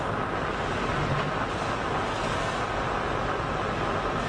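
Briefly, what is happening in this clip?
Fishing boat's diesel engine running loudly and steadily.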